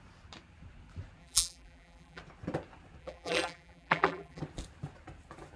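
Plastic shrink wrap on a sealed trading-card box being cut with a folding blade and torn away by hand: a series of short, irregular scratching rips, the longest about three seconds in.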